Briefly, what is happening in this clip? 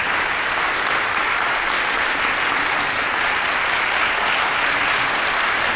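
Audience applauding in a hall, breaking out suddenly and holding steady at full strength.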